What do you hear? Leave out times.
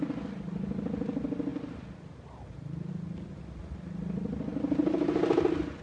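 Bamboo hummer (sawangan) on a Madurese kite droning in the wind.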